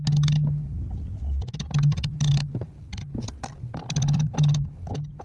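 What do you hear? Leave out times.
Hammer tapping a quarter-inch steel gusset plate into position against a trailer's steel channel: many light, irregular metal knocks. A low hum comes and goes underneath.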